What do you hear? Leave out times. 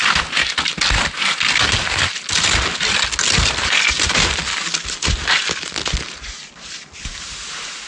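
Fischer Excursion 88 backcountry cross-country skis and poles crunching and crackling on crusty old snow as a skier strides uphill close past.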